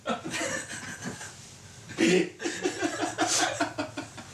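A woman laughing behind her hand, breaking into a louder run of quick ha-ha pulses about two seconds in.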